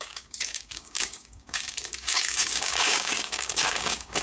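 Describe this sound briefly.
A trading-card pack's foil wrapper being torn open and crumpled by hand.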